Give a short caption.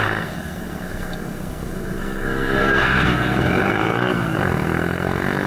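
Sport motorcycle engines revving as the bikes ride by at a distance.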